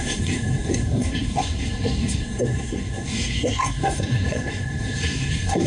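Pitbull puppies giving short, soft whimpers and squeaks while being picked up and handled.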